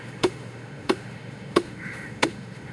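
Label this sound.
chopping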